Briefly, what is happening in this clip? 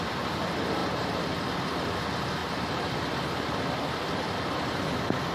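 Steady idling of a large vehicle engine, with a few faint clicks.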